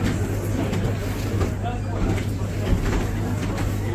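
Indistinct background voices of other people in a shop, over a steady low hum.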